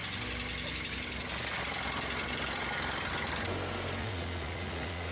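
An engine running steadily at idle, with a hiss over it from about one and a half seconds in to about three and a half seconds in, when the low hum shifts.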